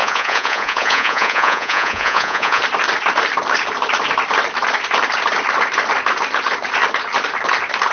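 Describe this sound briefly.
A group of people applauding, many hands clapping in a dense, steady patter.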